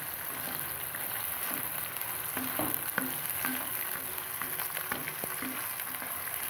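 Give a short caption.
Sliced onions sizzling steadily as they fry in oil in a karahi, stirred with a ladle that now and then clicks and scrapes against the pan.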